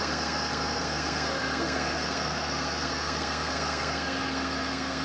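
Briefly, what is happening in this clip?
Fire engine's diesel engine idling with a steady drone.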